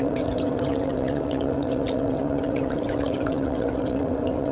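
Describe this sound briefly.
Steady trickling pedicure water with a low steady hum beneath it. A few sharp clicks of steel nail nippers at a big toenail's edge cut through it.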